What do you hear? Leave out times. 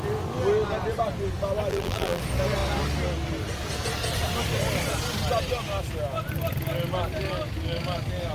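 Steady low rumble of a vehicle engine running, with indistinct voices of several people talking.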